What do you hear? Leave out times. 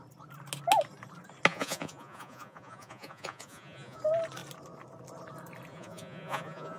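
Eating sounds from a mukbang: wooden chopsticks clicking and tapping against a plastic takeout container of tteokbokki, a few separate sharp clicks, with two short squeaky sounds from the mouth and a low steady room hum underneath.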